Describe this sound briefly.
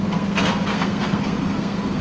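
Truck-mounted mobile crane's diesel engine running steadily while hoisting a large fuel storage tank.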